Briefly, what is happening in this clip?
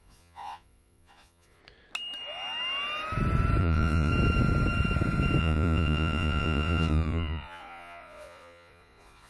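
Battery-powered respirator blower test-run on its newly fitted battery pack.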